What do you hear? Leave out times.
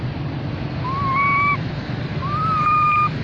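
Young macaque giving clear, whistle-like coo calls to its group: three level coos, the third sweeping up into a high squeal.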